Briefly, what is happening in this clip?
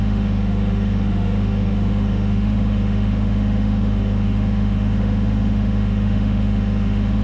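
Kubota BX2380 sub-compact tractor's three-cylinder diesel engine running steadily, heard close up from the driver's seat.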